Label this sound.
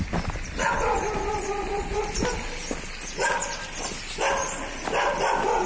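dog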